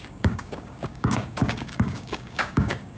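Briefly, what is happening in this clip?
Basketball dribbled on an asphalt driveway: about ten sharp, unevenly spaced bounces.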